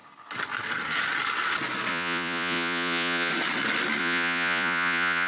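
Battery-powered Paw Patrol toy fire truck and toy train driving along their plastic track, their small electric motors and plastic gears whirring steadily, with a few clicks. They start up about half a second in.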